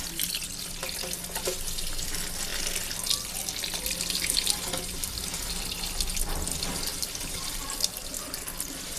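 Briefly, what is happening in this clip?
A kitchen tap running steadily onto green chillies in a plastic colander in a steel sink as they are rinsed by hand.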